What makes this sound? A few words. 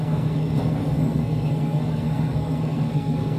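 machine hum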